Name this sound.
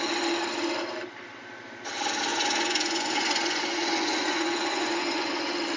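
wood lathe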